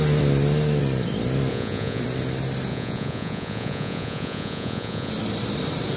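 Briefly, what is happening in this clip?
Small engines of auto-rickshaws and a motorcycle revving up and down as they drive through a flooded road, over a steady hiss of tyres churning water.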